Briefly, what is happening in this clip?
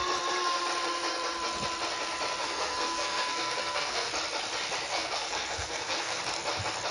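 Onboard sound system of a Bachmann HO-scale Pennsylvania Railroad K4 steam locomotive playing steam chuffing and hiss as the model runs.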